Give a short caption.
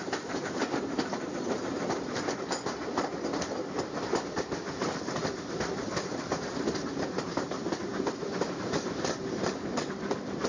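Steam-hauled heritage train under way behind GWR 4200 class 2-8-0 tank engine No. 4270, heard from a carriage window: steady wheel clatter over the rail joints mixed with the locomotive's working exhaust.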